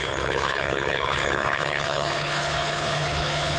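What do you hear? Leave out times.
Radio-controlled model helicopter flying hard 3D freestyle manoeuvres: a steady rotor and drive whine that shifts up and down in pitch, with loud rushing swells of blade noise several times as the rotor is loaded.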